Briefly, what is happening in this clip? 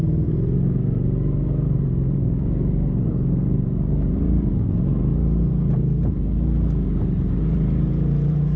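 Side-by-side UTV engine running steadily at low revs while crawling over rocks, its pitch rising and falling a little with the throttle.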